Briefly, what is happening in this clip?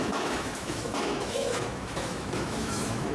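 Stainless steel plates and serving bowls clattering, with irregular knocks and scrapes of metal on metal as food is served out in a hall.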